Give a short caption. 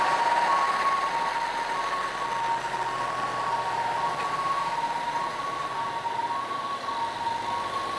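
Two-tone fire engine sirens alternating between a high and a low note while a column of fire trucks drives past with their diesel engines running.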